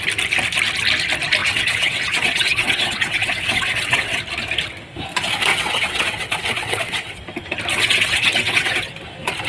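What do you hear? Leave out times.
Wire balloon whisk beating yogurt in a plastic bowl.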